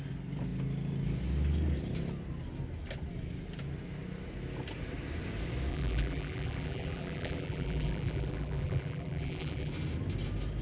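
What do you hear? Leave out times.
Car being driven along a town road: a steady low rumble of engine and tyres, with a few brief knocks.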